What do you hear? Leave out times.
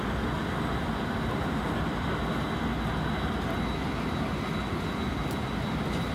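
JR West 223 series electric train running at speed, heard from inside the leading motor car: a steady rumble of wheels on rail, with a faint high steady tone above it.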